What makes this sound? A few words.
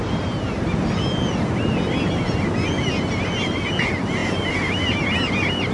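waves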